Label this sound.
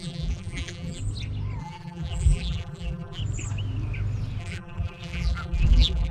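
songbirds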